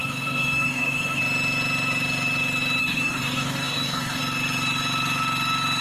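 Single-cylinder diesel engine of a Kubota two-wheel hand tractor on cage wheels, chugging steadily while driving, with a steady high-pitched ringing whine over it.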